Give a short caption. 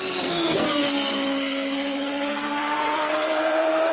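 A high-revving race car engine under hard acceleration.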